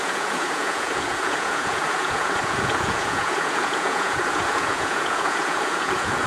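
Steady rushing of running water from a stream, with some low rumbles from about two seconds in.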